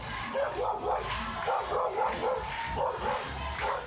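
A dog barking repeatedly and fast, about three short barks a second.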